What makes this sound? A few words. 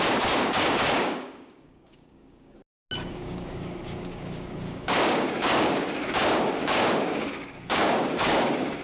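pistol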